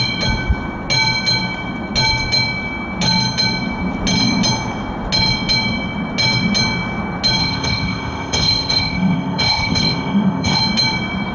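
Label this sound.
crossing bell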